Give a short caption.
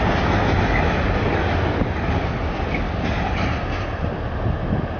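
Intermodal freight train hauling semi-trailers on low rail wagons passes through at speed, with steady wheel-on-rail rumble and clickety-clack over the joints.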